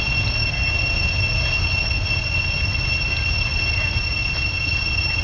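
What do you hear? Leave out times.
A steady high-pitched whine of several pure tones, over a low rumble, with five short rising chirps scattered through.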